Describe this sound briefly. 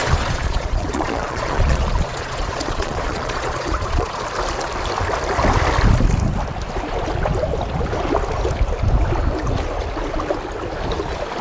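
Fast, shallow river water rushing and splashing around a wader standing in the current, with low gusts of wind noise on the microphone now and then.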